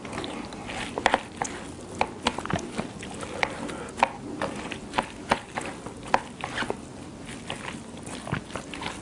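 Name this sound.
chopsticks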